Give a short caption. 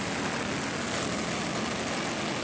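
A pack of quarter midget race cars running laps on a dirt oval, their small engines making a steady, loud drone with a wavering whine as they pass.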